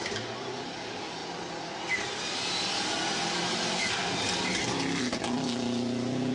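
Subaru Impreza rally car's turbocharged flat-four engine at full throttle on loose gravel, growing louder as the car approaches and passes close by, its note climbing in the second half, with stones spraying from the tyres.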